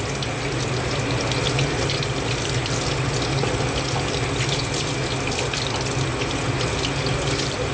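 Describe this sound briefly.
Tap water running into a stainless steel sink as a whole fish is rinsed under the stream.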